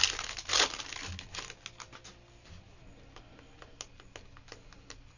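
Foil trading-card pack wrappers crinkling and tearing open, then a scatter of light, sharp clicks as the cards are handled.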